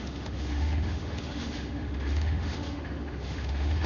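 Fishing boat's engine running steadily with a low hum that swells a little now and then, the boat under way dragging a push net.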